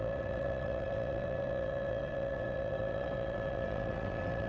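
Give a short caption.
Helicopter in flight heard from inside the cabin: a loud, steady drone of engine and rotors with a strong steady whine over a low hum.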